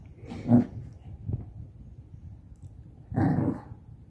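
Shih Tzu puppy growling softly while playing with a toy: one short growl a little under a second in and a longer one near the end.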